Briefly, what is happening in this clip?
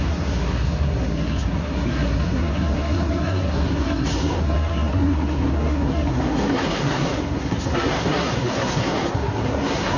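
Diesel locomotives hauling a double-stack container freight train approach and pass, their engine drone growing steadily louder.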